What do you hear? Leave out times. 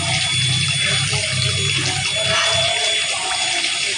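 Steady running, trickling water at a small fish pond, with a couple of faint clicks.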